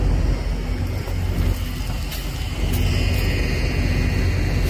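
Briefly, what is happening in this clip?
Steady low rumble of an idling vehicle, with a few faint clicks.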